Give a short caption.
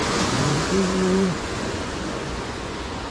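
Sea waves breaking and washing over rocks, a steady rushing surf.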